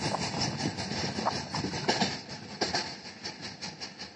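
Freight train's wheels clattering rhythmically over the rail joints as the train moves away, the clatter and rumble fading steadily.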